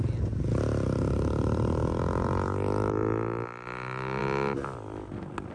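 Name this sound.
motorcycle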